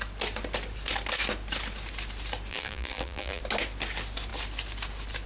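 A deck of oracle cards being shuffled by hand: irregular short clicks and slaps of cards sliding against each other.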